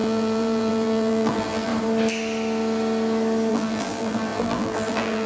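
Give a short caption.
Hydraulic power unit of an Eaton Leonard VB40 CNC tube bender running.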